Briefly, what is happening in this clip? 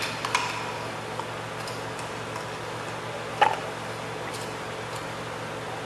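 Steady low background hum with a few light clicks.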